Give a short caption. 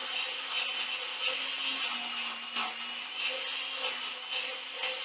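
Countertop blender running on its highest setting, grinding chocolate chips with raw eggs: a steady motor hum and high whine that waver slightly in pitch, over a dense grinding noise.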